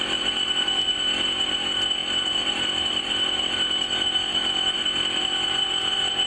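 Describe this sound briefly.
Auto-feed laser fabric-cutting machine running while it cuts, a steady mechanical hum with a constant high whine.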